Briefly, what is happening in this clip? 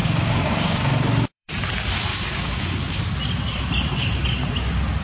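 Outdoor background sound: a steady low hum with faint scattered ticks and a few short, high chirps.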